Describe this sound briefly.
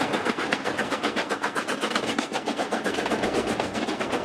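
Steam locomotive hauling the train, heard from a coach behind it: a quick, even exhaust beat as it works, with the train's wheels clattering along the rails.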